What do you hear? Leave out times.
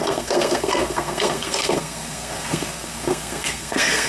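Small clicks and taps of hobby tools handling a small model part on a workbench.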